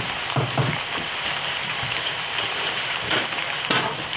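Ripe plantain slices shallow-frying in oil in a frying pan: a steady sizzle, broken by a few short clicks, the sharpest near the end.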